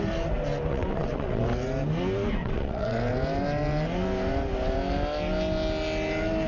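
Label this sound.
car engine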